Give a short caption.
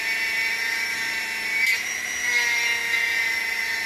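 Dremel rotary tool with a metal cutting bit running at a steady high-pitched whine while grinding down excess glue-hardened cotton filler, its pitch shifting slightly under load.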